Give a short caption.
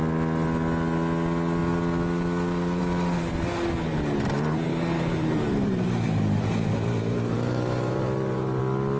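Racing Honda Super Cub's single-cylinder four-stroke engine heard on board at high revs.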